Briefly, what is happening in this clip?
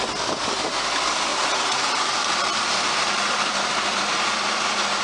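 Tractor engine running steadily while hauling a load of bales.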